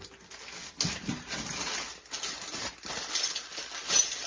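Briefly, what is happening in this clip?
Plastic bag of a seatbelt hardware kit being torn open and crinkled, with its steel bolts, washers and brackets clinking together as they are handled and tipped out onto a metal floor pan.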